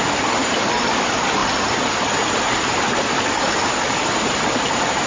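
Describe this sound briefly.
Steady rush of flowing water, with a faint high insect chirping repeating at an even pace.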